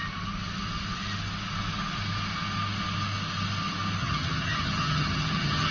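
Claas Xerion 4000 tractor working a Claas Corto mower combination through grass: a steady low engine drone with a steady higher whine over it, growing a little louder toward the end.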